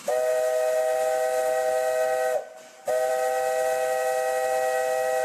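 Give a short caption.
Locomotive chime whistle sounding a chord of several notes in two long blasts.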